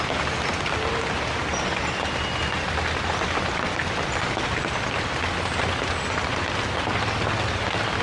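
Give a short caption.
Steady rain falling on leaves, an even hiss with many separate sharp drop hits throughout.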